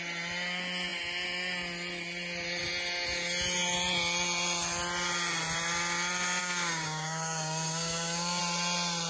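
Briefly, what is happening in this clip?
Two-stroke chainsaw running at high revs and cutting into a log, its pitch wavering under load as the cut is worked.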